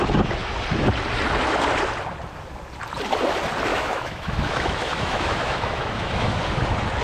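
Small waves washing in and drawing back on a sandy beach, swelling and ebbing every second or two, with wind rumbling on the microphone.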